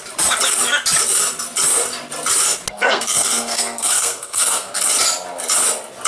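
Repeated short metallic rasping strokes, about two a second, from a hand tool working on the tractor's steel steering housing.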